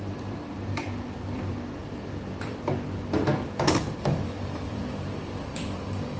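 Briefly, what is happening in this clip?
A steady low mechanical hum.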